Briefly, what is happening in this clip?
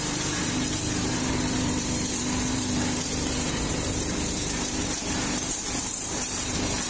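A large engine-driven machine running steadily.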